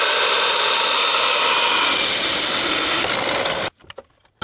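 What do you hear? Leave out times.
Power tools working steel: three separate loud stretches of steady machine noise with a high whine, and scattered clicks and handling knocks in the quieter gaps between them.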